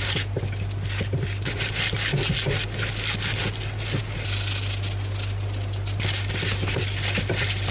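Hands kneading and squeezing raw minced meat with chopped herbs and onion on a plate to mix a burger mixture: soft, irregular squishing and small wet clicks over a steady low hum, with a brief sharp sound at the very end.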